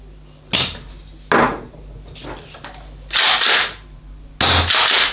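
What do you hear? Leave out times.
Fabarm STF12 gas airsoft shotgun being worked and fired.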